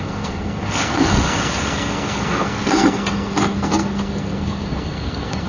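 Young lion cub chewing and biting at a leather army boot, with a few short sharp noises bunched together in the middle, over a steady low rumble.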